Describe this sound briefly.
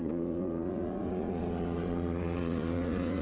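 A crashed motorcycle sliding through gravel and dirt.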